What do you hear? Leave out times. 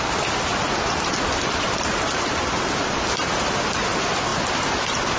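Steady rain falling, an even hiss with scattered single drops ticking sharply.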